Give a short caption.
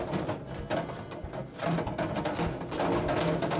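Plastic ice bin and auger assembly being slid into a refrigerator freezer compartment.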